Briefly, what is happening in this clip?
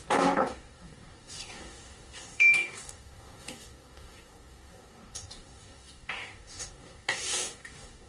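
Forks and plates clinking and scraping at a meal: scattered light clicks with a few louder clatters.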